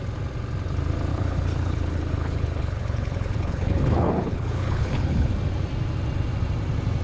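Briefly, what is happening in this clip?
Motorcycle engine running at low parking-lot speeds, heard from a camera on the bike itself.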